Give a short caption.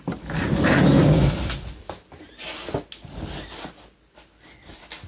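Handling noise: a paper instruction manual rustling and flapping in the hands.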